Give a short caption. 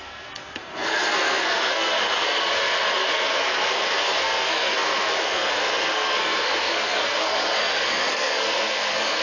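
Liectroux LL-302 robot vacuum cleaner switched on by its button: a click or two.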